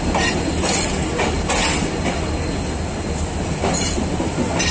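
Passenger coach wheels of a departing train rolling over station points and rail joints, heard from the coach's open doorway: a steady low rumble with irregular sharp clacks, several in the first two seconds and two more near the end.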